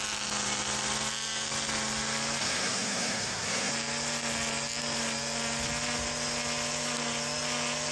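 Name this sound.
string trimmer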